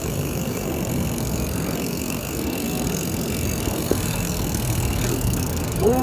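Riding noise from a moving bicycle, heard through the rider's phone: steady road and wind noise with light rattling. Near the end comes a short pitched tone with a few overtones.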